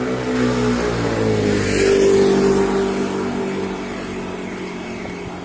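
A motor vehicle driving past: engine and tyre noise grow louder to a peak about two seconds in, then fade away.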